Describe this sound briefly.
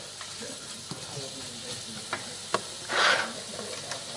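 Chopped onion and garlic frying in a frying pan, a steady sizzle, while a wooden spoon stirs them and knocks against the pan now and then.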